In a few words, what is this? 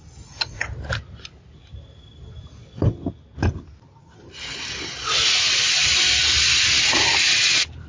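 metal knock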